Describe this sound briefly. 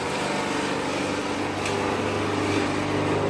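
Electric-motor-driven domestic flour mill (atta chakki) running steadily as it grinds grain into flour.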